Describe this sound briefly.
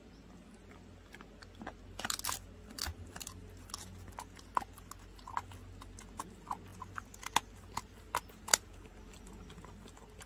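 A dog chewing a dried pig ear.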